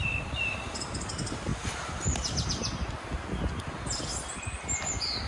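Small birds chirping in short calls over close rustling and crumbling of soil and roots being dug out and lifted by gloved hands, with a single sharp click about two seconds in.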